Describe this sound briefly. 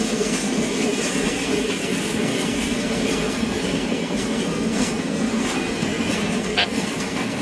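Freight train cars rolling past: steel wheels rumbling steadily on the rails, with sharp clacks at rail joints and thin wheel squeals now and then.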